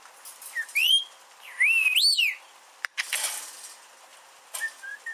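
Rainbow lorikeet whistling: two rising-and-falling whistled notes, the second one loud and twisting. A short harsh burst follows, and near the end a faint, slightly wavering held note.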